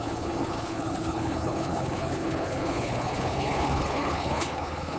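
Diesel tractor engines of a Kubota MU5501 and a New Holland 5501 running hard under full load as they pull against each other on a chain in a tug-of-war. The engine note is steady and rises slightly in the second half.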